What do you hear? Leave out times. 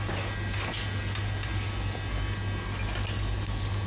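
Giant Schnauzer puppy eating from a stainless steel bowl: scattered clicks and clinks against the metal.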